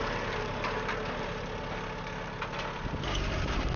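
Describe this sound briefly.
Compact tractor engine running steadily as it tows an empty utility trailer, with scattered knocks.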